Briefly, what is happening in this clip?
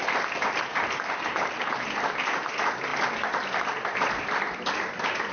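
Audience applauding.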